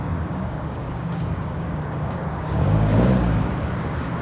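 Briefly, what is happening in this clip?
Lowered Toyota Corolla's engine as the car pulls in slowly. It runs low.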